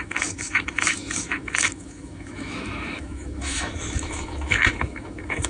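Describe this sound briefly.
Small clicks, light knocks and scraping from handling the parts of a disassembled DeWalt DCH333 cordless rotary hammer's gearbox.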